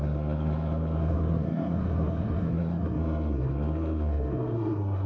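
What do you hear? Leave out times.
Single-seater racing car's engine running hard through the gears, its pitch climbing under acceleration and dropping sharply at each gear change and under braking, several times over.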